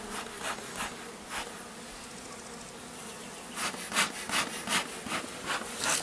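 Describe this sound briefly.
Honeybees buzzing around their hives.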